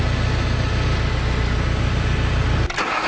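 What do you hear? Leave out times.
2003 Ford Thunderbird's 3.9-litre V8 engine being started.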